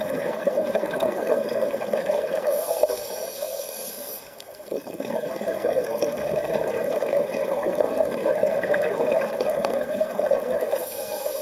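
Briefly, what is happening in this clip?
A scuba diver breathing through a regulator underwater.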